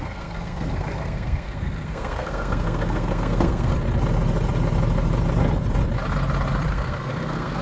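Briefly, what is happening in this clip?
Diesel engines of a JCB 3DX backhoe loader and farm tractors running steadily under work, the sound changing abruptly several times.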